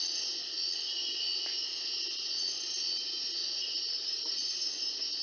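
Steady high insect chorus with a short, high double chirp repeating about twice a second.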